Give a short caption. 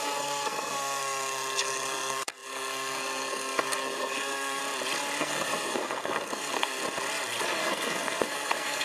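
Off-road vehicle's engine and road noise from inside the vehicle on a rough track, played back sped up so the engine note sits high.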